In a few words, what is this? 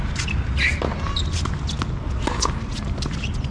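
tennis ball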